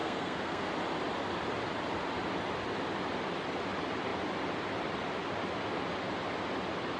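Waterfalls cascading over travertine ledges into pools: a steady, even rush of falling water.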